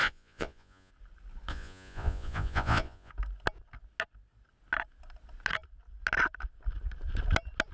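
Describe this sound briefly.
Heavy wind buffeting and trail rumble on a GoPro riding along on a mountain bike descent, loud and steady.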